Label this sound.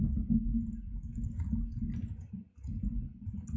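keyboard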